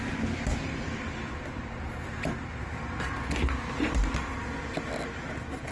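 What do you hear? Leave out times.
Refrigerator doors, latch and cabinet drawers being handled.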